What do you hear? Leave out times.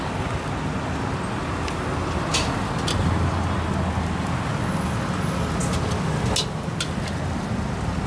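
Street traffic.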